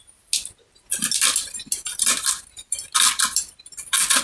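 Cabbage greens being cut by hand: four crisp cutting strokes, about one a second.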